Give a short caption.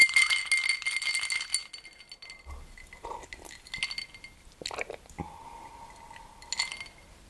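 Ice cubes rattling and clinking against the sides of a cut-crystal drinking glass.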